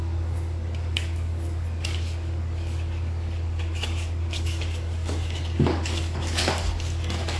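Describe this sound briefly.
Paper plate and pipe cleaner being handled on a tabletop: scattered rustles and taps.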